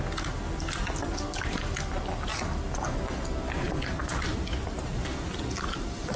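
A person chewing food, with many irregular crisp clicks and crackles, and paper food wrapping being handled.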